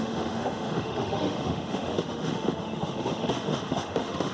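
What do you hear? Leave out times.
Electric-hauled Indian Railways passenger train passing at speed.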